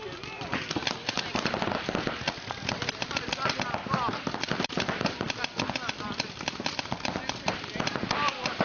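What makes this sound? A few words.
paintball marker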